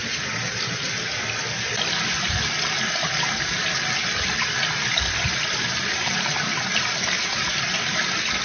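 Running water of a stream, a steady rushing with a few soft low thumps. It cuts off suddenly near the end.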